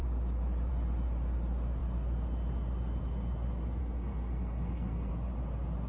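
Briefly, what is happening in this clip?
Steady cabin noise of an Embraer E190 jet airliner in cruise: engine and airflow drone with a strong low hum.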